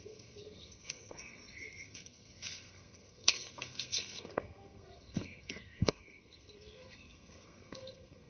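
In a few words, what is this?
scissors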